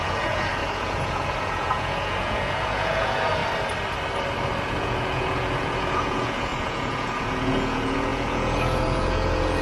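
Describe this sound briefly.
1967 Ski-Doo Olympique snowmobile's single-cylinder two-stroke engine running under way, with track and wind noise.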